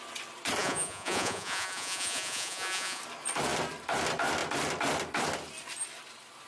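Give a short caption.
Heavy cleaver chopping roast duck on a chopping block: a few separate chops.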